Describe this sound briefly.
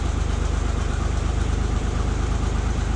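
Allis-Chalmers 5050 diesel tractor engine running steadily at low throttle as the tractor backs up slowly.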